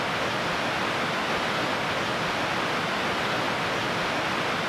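Fast-moving river current rushing past, a steady, even wash of water noise.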